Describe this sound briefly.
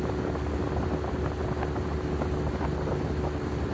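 Small speedboat's outboard motor running steadily under way.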